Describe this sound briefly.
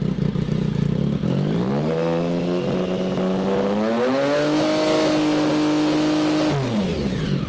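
2013 Triumph Speed Triple's inline three-cylinder engine running through a Lextek CP1 stubby exhaust silencer, idling and blipped in three short revs that rise and fall.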